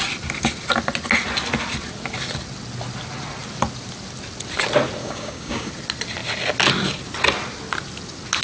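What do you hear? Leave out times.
Scattered light clicks and knocks of a small plastic cup and craft supplies being handled and set down on a tabletop.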